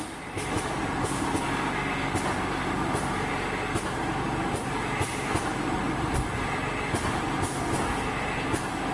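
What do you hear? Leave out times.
Automatic rotary bottle capping machine running.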